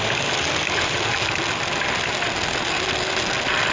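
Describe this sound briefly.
Steady road and tyre noise from a moving bicycle, with knocks and rattles as it rolls over a paving-block path. Traffic passes on the street alongside.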